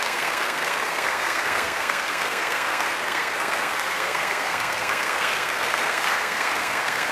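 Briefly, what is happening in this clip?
Audience applauding in a steady, even round of clapping.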